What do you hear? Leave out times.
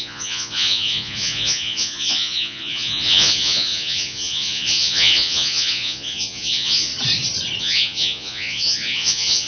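Many small caged birds chirping and twittering at once, a dense unbroken chorus of high, quick calls.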